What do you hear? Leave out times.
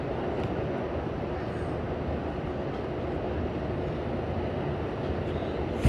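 Subway train running, a steady loud rumble of wheels on rail heard from inside the car.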